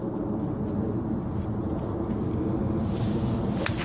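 A three wood striking a golf ball: one sharp crack near the end, under a steady low rumble.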